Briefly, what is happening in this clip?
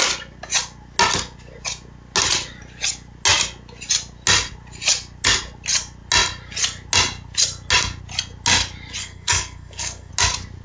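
Plastic CDs clicking against one another as they are handled one by one on a hand-held stack.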